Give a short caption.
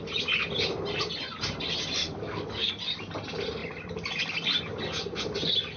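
A flock of budgerigars chattering and squawking continuously in dense, overlapping high chirps.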